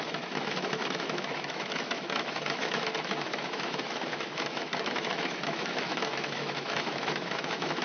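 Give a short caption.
Rain falling on a car's roof and windscreen: a dense, steady patter of drops.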